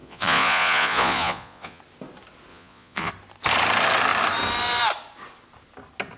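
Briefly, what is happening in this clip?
Cordless driver with a T25 Torx bit backing screws out of plastic threaded inserts, one screw after another.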